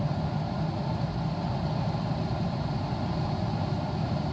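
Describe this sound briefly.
Steady cabin noise of a Boeing 777-300ER in flight: its GE90-115B engines and the rush of air, heard from inside the passenger cabin. An even, unchanging low drone with a hiss above it.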